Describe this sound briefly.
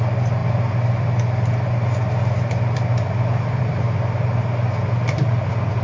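Steady low background hum, with a few faint taps and clicks as trading cards and boxes are handled on the table.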